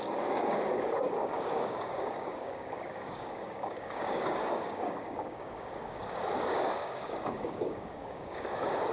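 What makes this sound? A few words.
waves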